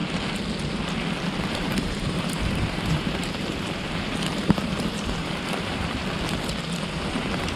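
Heavy rain falling steadily on the water and the boat, with scattered drops tapping close to the camera and one sharper tap about four seconds in.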